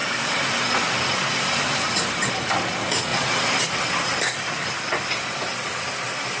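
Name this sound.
metal clamping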